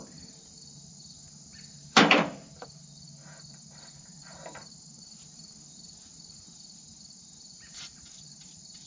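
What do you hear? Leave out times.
Insects chirping in a steady, high, evenly pulsing drone, with scattered metallic clicks and knocks of a wrench against hydraulic fittings on a loader's diverter valve.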